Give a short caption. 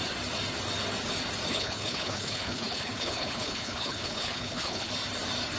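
Juice bottling line running: a steady roar of conveyor and filling machinery with a low hum and a faint high whine.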